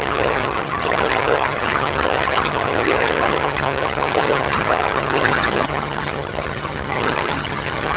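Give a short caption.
Water rippling and lapping in a steady, fluctuating wash.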